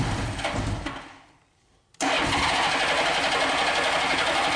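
1982 Honda Gold Wing GL1100 flat-four engine being cranked on its electric starter with the choke on; the cranking dies away about a second in, and after a short pause it turns over again loudly for about three seconds. The starter is the part the owner says has just started giving him problems.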